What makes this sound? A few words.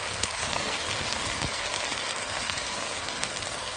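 frying food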